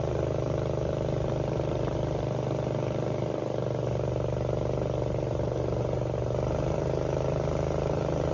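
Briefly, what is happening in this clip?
A small motorboat's engine running steadily at cruising speed, with the rush of water and wind as the boat moves.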